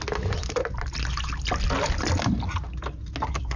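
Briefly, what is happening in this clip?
Water splashing, pouring and dripping from an octopus trap being hauled and emptied, with irregular knocks and clatter over a low steady rumble.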